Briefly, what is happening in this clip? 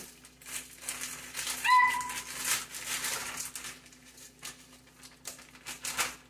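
Plastic bag of frozen cauliflower rice crinkling and the rice pouring into a wok, in a run of short rustling bursts.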